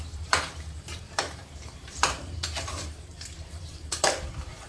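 A spoon stirring mutton and chopped tomatoes in an aluminium pressure cooker, scraping and knocking against the pot about five times at uneven intervals, over a faint sizzle of frying.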